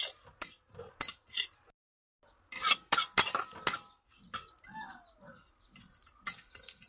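Metal spatula scraping and clinking against an aluminium kadai as black sesame seeds are stirred and dry-roasted. The clicks come thick and fast, break off briefly about two seconds in, then thin out after about four seconds.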